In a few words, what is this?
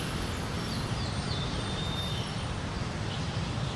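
road traffic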